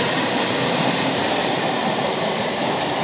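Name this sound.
train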